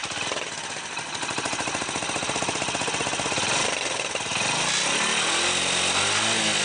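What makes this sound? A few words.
motorcycle engine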